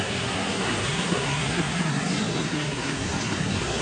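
Steady drone of road traffic, mostly motorbikes, with no single event standing out.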